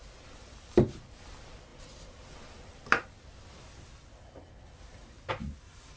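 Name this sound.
objects on workbench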